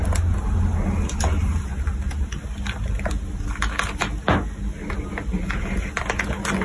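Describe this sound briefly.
Green-winged macaw cracking and gnawing at a walnut shell with its beak: irregular sharp clicks and cracks of beak on shell, with soft scraping between.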